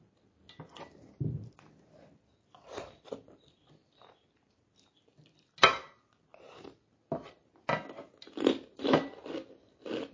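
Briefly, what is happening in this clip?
Close-miked eating of meatballs and flat rice noodles in spicy broth: irregular chewing and biting sounds in clusters.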